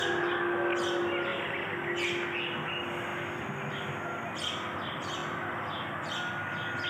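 Small birds chirping intermittently, short high chirps about once a second, over a steady outdoor background hiss.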